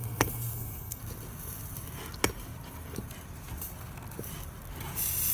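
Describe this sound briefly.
Soldering iron running solder along a copper-foiled stained glass seam. Flux sizzles in short hissing bursts, with scattered sharp clicks and taps throughout.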